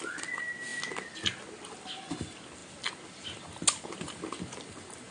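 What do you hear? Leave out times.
Close-up eating sounds: chewing and crunching of crispy fried pork and sisig, with wet mouth smacks and fingers picking at rice and food, in scattered irregular clicks.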